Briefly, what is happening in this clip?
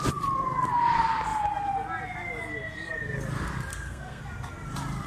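A siren sweeps quickly up in pitch.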